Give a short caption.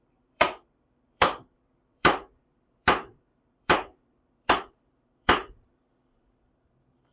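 Homemade wooden mallet striking the top of an upright wooden stick.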